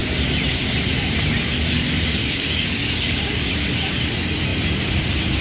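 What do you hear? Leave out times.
A dense chorus of many birds chirping and chattering at once in a large banyan tree, steady throughout, over a low background rumble.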